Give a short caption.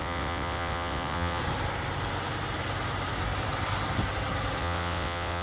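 Heavy-haul semi tractor's diesel engine running steadily at low speed as it tows a long multi-axle lowboy trailer slowly past over gravel.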